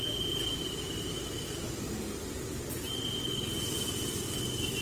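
City street ambience dominated by a steady low traffic rumble. Over it a thin, high, steady tone sounds, stops about two seconds in, and comes back about a second later.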